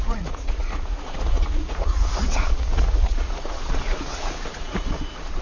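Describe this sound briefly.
Footsteps crunching and scuffing on rocky gravel as a group walks.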